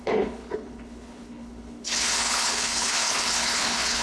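A hot sauté pan sizzling and hissing as deglazing liquid is poured into it. The sizzle starts suddenly about two seconds in and holds steady. Just after the start there is a brief sharp sound, and a faint steady hum runs underneath.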